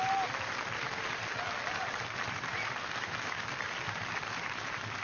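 Studio audience applauding steadily, with a brief call from the crowd at the very start. The applause slowly eases off toward the end.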